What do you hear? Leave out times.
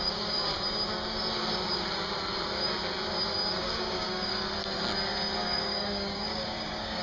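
Multirotor camera drone flying above, a steady buzzing hum.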